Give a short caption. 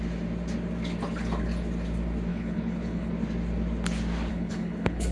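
A steady low electrical-sounding hum.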